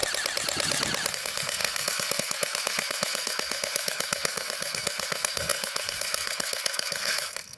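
Airsoft MP5K-style submachine gun firing a long full-auto burst: a rapid, even stream of sharp mechanical cracks that stops about seven and a half seconds in.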